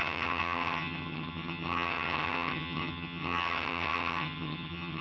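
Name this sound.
off-road buggy engine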